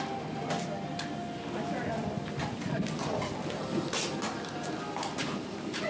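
Horse's hooves on the sand of an indoor arena during a show-jumping round: irregular knocks and thuds with a reverberant hall sound, the loudest about two and a half and three and a half seconds in, over faint background voices.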